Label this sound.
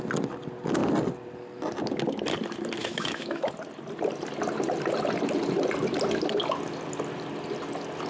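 pouring water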